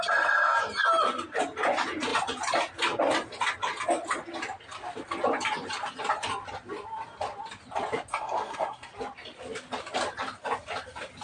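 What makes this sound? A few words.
chicken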